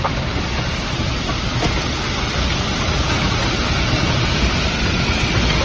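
Heavy wind-driven rain pounding on a vehicle's roof and windshield, heard from inside the cabin, over a steady low rumble of wind buffeting the vehicle as a tornado's circulation passes close by.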